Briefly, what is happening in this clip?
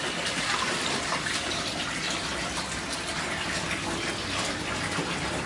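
Water running from a hose into large metal cooking pots, splashing as food is washed by hand in them.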